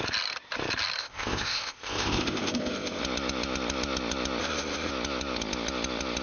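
Husqvarna 445 two-stroke chainsaw being pull-started cold on choke, with a few short broken stretches of noise, then running steadily from about one and a half seconds in.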